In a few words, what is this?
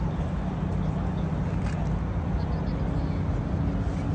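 car engine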